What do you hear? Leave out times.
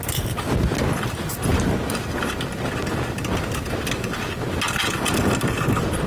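Scattered light clicks and metal clinks of hand assembly: a bandsaw's upper table trunnion being fitted onto the lower trunnion and fastened with a thumb screw.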